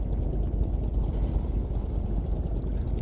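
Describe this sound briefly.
Steady low rumble of wind buffeting the camera microphone over choppy sea water.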